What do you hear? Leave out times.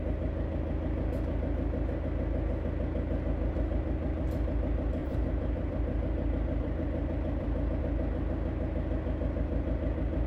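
Forklift engine idling steadily while it holds a load on its forks, with a few faint clicks.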